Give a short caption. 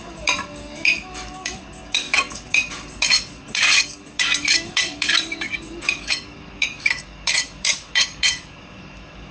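Metal spoon scraping and tapping chopped shrimp and diced carrot off a ceramic plate into a stainless steel mixing bowl: a run of quick clinks.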